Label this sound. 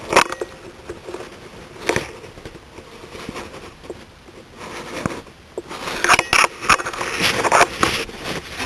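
air rifle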